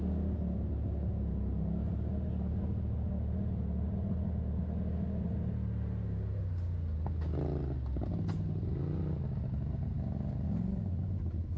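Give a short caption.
Side-by-side UTV engine running steadily and revving up and down several times, with occasional knocks and rattles.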